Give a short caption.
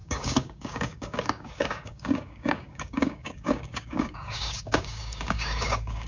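Close-miked chewing and crunching of eating chalk.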